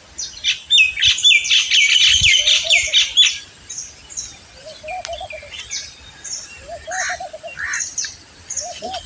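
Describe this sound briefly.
Birds calling in the open.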